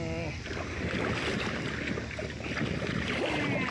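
Water sloshing and splashing around an inflatable PVC kayak as a man climbs into its rear seat, with bumps against the hull and a few short squeaks, one just after the start and more near the end.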